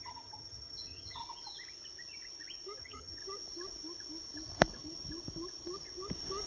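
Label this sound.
coucal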